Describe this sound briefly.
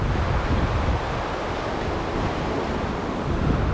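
Ocean surf surging and washing over a rock ledge, with wind buffeting the microphone.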